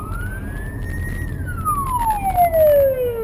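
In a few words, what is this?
siren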